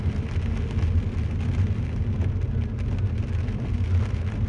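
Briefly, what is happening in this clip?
Steady in-car rumble of a car driving on a wet road, with tyre noise on the wet tarmac and rain on the roof and windscreen.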